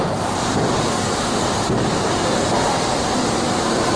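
Steady rushing background noise of a factory floor, with a few short knocks.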